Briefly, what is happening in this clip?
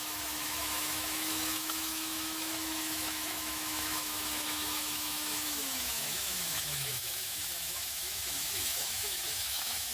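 Singi (stinging catfish) frying in hot oil in an iron kadai, giving a steady sizzle.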